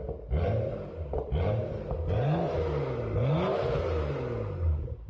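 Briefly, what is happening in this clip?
BMW F10 535i's turbocharged 3.0-litre inline-six revved hard while standing, through an aftermarket Armytrix valvetronic exhaust. A run of quick throttle blips, each rising and falling in pitch.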